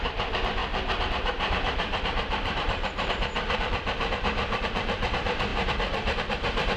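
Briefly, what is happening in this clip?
Steam locomotive Renishaw Ironworks no.6 working with a train of wagons, its exhaust beating in a fast, even rhythm that grows steadily louder as it draws nearer.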